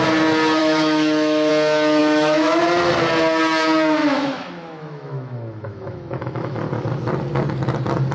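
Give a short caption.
Mazda R100's naturally aspirated 13B rotary engine at a drag strip.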